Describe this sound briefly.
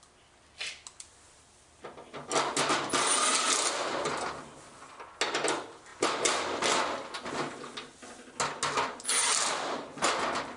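Screws and metal fittings being handled and worked into a steel cabinet panel.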